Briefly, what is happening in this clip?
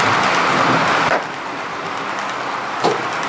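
TT-scale model express train rolling past over the track.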